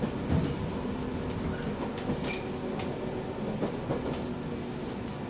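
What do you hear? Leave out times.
Jomo Electric Railway 700 series electric train (a former Keio 3000 series car) running between stations.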